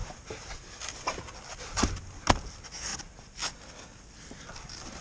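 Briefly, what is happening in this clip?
Irregular knocks, taps and scrapes of boots and gloved hands on a weathered wooden lattice and wooden shingles during a climb, with clothing rustling against the wood.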